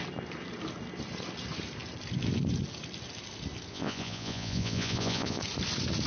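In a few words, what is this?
hose water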